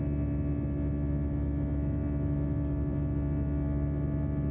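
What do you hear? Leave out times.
Airbus A321-200 passenger cabin during the climb: the jet engines' steady drone, a deep rumble with several fixed humming tones over it.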